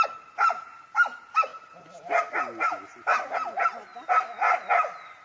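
A large dog barking repeatedly and rapidly, about two to three barks a second, stopping about five seconds in.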